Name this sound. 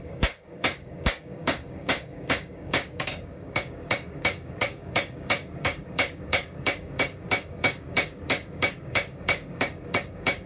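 hammer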